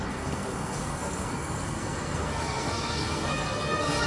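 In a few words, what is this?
siren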